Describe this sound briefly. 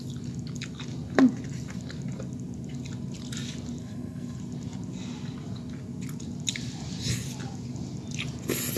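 Chewing and crunching of tortilla-chip nachos, with scattered faint crunches over a steady low hum.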